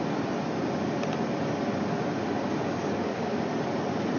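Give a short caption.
Steady, even background noise with no distinct source, like a machine hum or a busy room.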